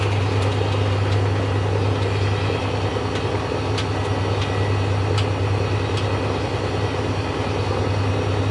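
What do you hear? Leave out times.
Front-loading washing machine running with its drum turning: a steady motor hum with faint scattered ticks.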